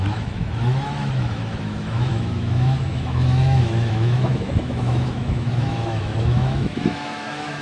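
An engine running, its pitch wavering up and down as it revs unevenly, then dropping away about six and a half seconds in.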